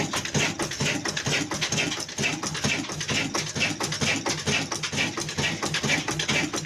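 Old black stationary diesel engine running steadily, with an even, rapid mechanical clatter of knocks from its fuel pump and valve gear.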